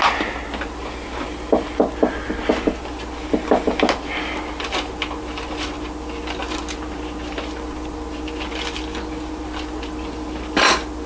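Small plastic clicks of a flip phone's keypad buttons being pressed, in quick runs of a few presses and then more sparsely, with one louder, sharper click near the end. A faint steady hum lies underneath.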